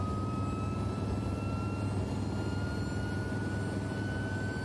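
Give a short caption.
IHI Dynajet micro gas-turbine generator running.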